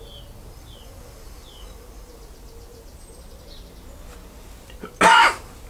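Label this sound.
cough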